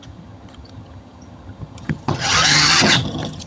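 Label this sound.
cordless drill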